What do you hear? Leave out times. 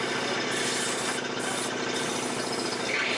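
Compressed air hissing in short bursts from an air hose.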